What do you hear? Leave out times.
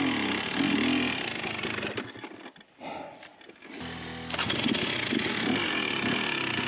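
KTM XC 300 TBI single-cylinder two-stroke dirt bike engine blipping and revving up and down at low speed through tight woods.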